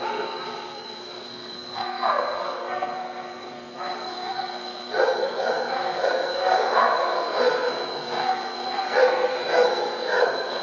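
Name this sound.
dog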